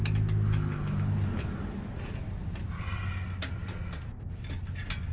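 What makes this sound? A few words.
hand tools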